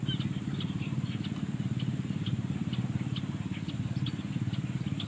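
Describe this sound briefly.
A motor runs steadily in the distance with a low, even throb, with many short, high bird chirps scattered over it.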